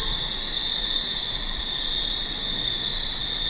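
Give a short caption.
Steady evening chorus of crickets and other insects.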